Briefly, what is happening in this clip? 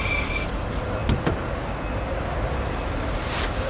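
A Suzuki car drives up over a wet, slushy road.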